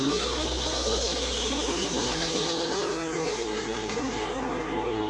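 Racing jet boat engine revving up sharply from low to high revs, then held at high, steady revs as the boat runs at speed, with a small step down in pitch about two seconds in.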